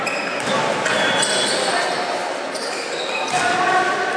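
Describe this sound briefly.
Indoor basketball game: the ball bouncing on the hardwood-style court as it is dribbled, sneakers squeaking on the floor, and players and spectators calling out, all echoing in the large hall.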